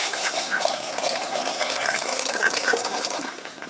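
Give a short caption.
Water squeezed from a soft bag through an inline squeeze filter, splashing into a metal pot and later trickling into a food pouch, with clicks and rustles of handling between pours.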